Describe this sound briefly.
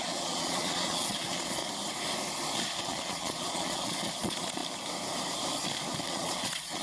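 High-pressure sewer jetter nozzle blasting through a drain pipe, flushing rubble out: after a low hum.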